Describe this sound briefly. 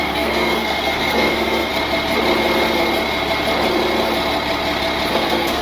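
Tow truck engine idling steadily.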